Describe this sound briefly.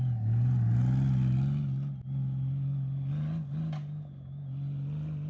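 Honda Gold Wing motorcycle engine working hard as the heavily loaded bike climbs a steep dirt hill.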